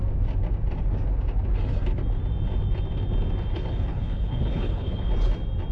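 Local bus running along the road, heard from inside: a steady engine and road rumble with rattling. About two seconds in, a thin high steady tone joins it.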